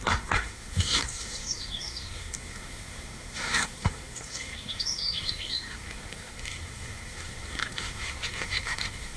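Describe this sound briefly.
Flat stones clacking against each other in sharp knocks.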